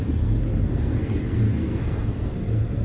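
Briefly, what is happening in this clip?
Double-stack intermodal freight train rolling past at close range: a steady rumble of steel wheels on the rails.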